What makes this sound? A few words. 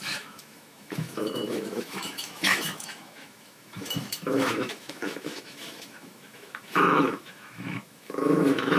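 dog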